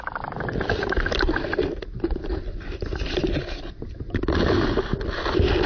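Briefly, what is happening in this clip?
Water sloshing and gurgling around a camera held at the surface of a shallow river.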